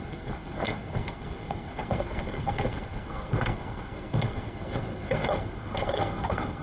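Zebra dove pecking at seed in a feeding dish: irregular sharp taps and clicks of its beak on the grain and dish, about eight over the stretch, the loudest a quick pair about five and a half seconds in.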